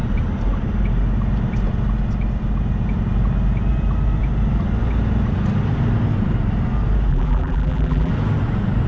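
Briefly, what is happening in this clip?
Semi truck's diesel engine running steadily as it pulls away and drives, heard from inside the cab.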